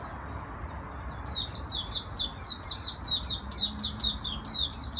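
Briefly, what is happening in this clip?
A caged songbird singing.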